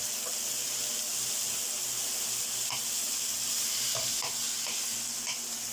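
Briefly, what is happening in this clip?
Chopped onions, garlic and green chillies sizzling steadily in oil in a non-stick pan as they are sautéed and stirred with a wooden spatula.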